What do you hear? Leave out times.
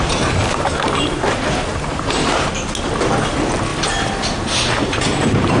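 Restaurant ambience: a murmur of voices with scattered clinks and clatter of crockery and cutlery, some clinks ringing briefly.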